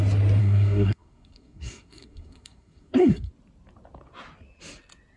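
An ATM's mechanism running with a steady low hum, cut off abruptly about half a second in. About two and a half seconds in, a person clears their throat once, a short loud "ahem" falling in pitch, with faint small clicks around it.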